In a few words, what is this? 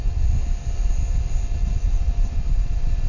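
power tool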